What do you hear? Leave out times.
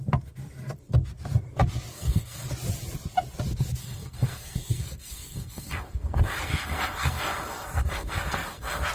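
Hand scrubbing and wiping of surfaces.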